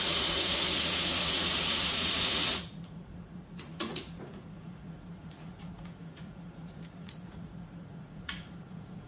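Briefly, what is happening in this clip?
Cordless power tool with a 10 mm socket spinning bolts out of the electric fan mount.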